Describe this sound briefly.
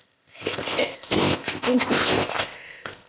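Brown paper mailing bag being torn open and crumpled by hand: irregular bursts of paper rustling and tearing.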